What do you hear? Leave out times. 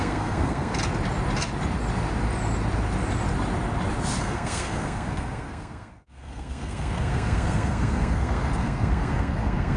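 Steady street traffic noise from passing cars and heavy vehicles.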